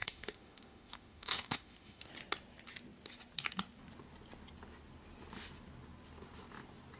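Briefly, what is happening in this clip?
Foil sachet of Sugru mouldable glue being torn and peeled open.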